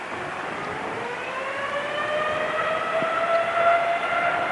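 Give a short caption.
Boeing 787-9's GEnx-1B turbofan engines spooling up for takeoff.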